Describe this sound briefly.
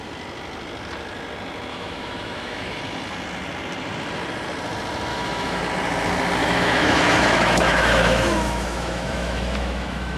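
A road vehicle passing by.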